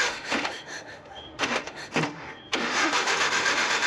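Nissan 720 pickup's Z24 four-cylinder engine cranking over on the starter with a fast, even rhythm but not catching. The cranking stops briefly, with a few clicks and knocks in the pause, then starts again near three seconds in. The failure to fire is what the owner suspects might be an ignition issue.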